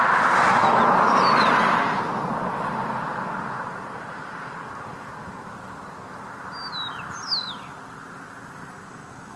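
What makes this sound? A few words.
vehicle, meadowlark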